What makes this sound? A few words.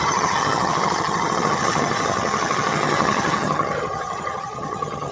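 scooter engine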